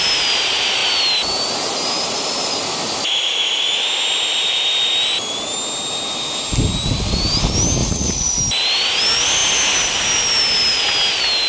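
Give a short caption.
Electric ducted fan of a 3D-printed RC Harrier model running with a high whine, throttled up and down so the pitch rises and falls across several short cut-together stretches.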